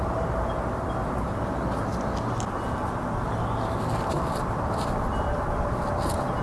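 Small stones and gravel clicking and scraping as rocks are pressed into a bonsai pot's gravel bed by hand, with one sharper click about four and a half seconds in, over a steady low outdoor rumble.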